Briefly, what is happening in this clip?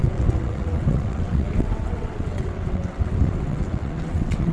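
Steady low rumble of air blowing on the microphone, with a few light knocks of a plastic spatula against an aluminium cooking pot as the rice is scooped.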